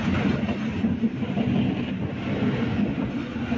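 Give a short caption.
Tram riding along its tracks, heard from inside the car: a steady rumble of wheels on rail, with occasional clacks as the wheels pass over joints.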